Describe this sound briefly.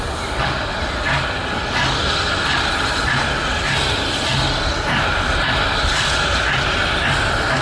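Steam tank locomotive working a train.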